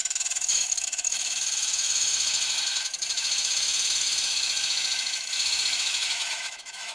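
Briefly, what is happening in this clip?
Pedal-powered, belt-driven cutting disc grinding into metal: a loud, steady, high-pitched screech as the workpiece is pressed against the spinning disc, throwing sparks.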